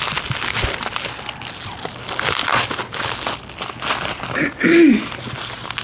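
Plastic bubble wrap crinkling and crackling as it is handled and unwrapped from a small nail polish bottle, with a sharp crackle about two and a half seconds in. A short voice sound comes a little past the middle.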